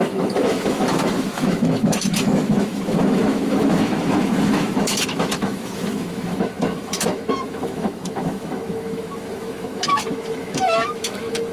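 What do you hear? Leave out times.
Kintetsu 3220-series electric train under way.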